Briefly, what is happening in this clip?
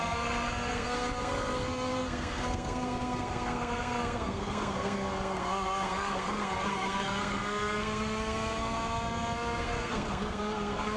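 125cc two-stroke TaG racing kart engine at race pace, heard onboard.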